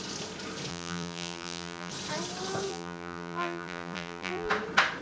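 Kitchen sink tap running as celery is rinsed under it, shutting off about three seconds in. A few sharp clicks follow near the end.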